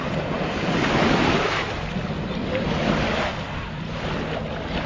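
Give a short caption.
Small waves washing up on a sandy shore.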